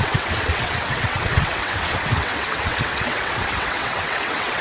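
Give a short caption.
Shallow mountain river rushing over stones in a fast riffle: a steady hiss of flowing water.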